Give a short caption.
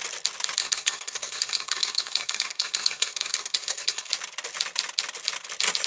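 Typewriter keys clacking in quick, irregular runs broken by short pauses.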